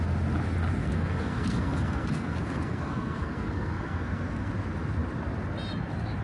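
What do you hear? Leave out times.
Street traffic noise.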